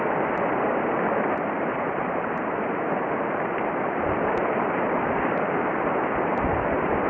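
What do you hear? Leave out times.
Steady wind noise on the camera microphone, with irregular low buffeting.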